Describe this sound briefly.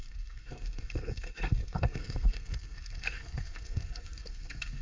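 Underwater sound on a reef, heard through a camera housing: a constant crackle of sharp clicks over a low rumble of moving water.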